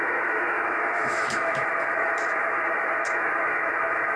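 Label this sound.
radio static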